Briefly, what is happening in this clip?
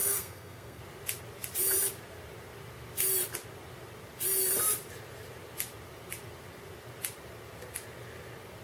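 Small electric motor of an RC4WD Warn 9.5 scale winch running in about nine short, stop-start bursts as it reels in its line and drags another crawler. The winch only answers the wireless fob intermittently, which the owner puts down to weak batteries or dirty terminals in the fob.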